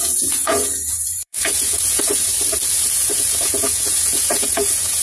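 Sliced onions and whole spices sizzling in hot oil in a non-stick wok, stirred with a wooden spatula that scrapes and knocks against the pan many times. The sound cuts out for an instant about one and a half seconds in.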